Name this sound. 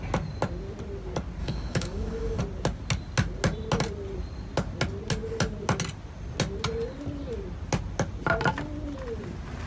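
metal tapping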